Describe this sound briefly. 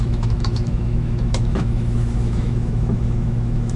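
Typing on a computer keyboard: irregular bursts of light key clicks over a steady low electrical hum.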